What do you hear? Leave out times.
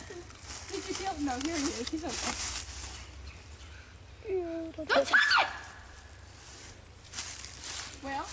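Footsteps rustling through dry leaf litter, with laughing and wordless voices.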